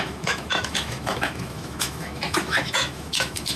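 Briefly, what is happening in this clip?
Eating utensils clinking and knocking against dishes in irregular short taps, with a few louder knocks scattered through.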